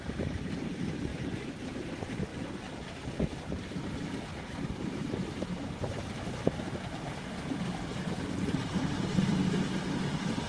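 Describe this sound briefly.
Rice combine harvester's diesel engine running steadily while cutting rice, its hum growing louder as the machine comes closer.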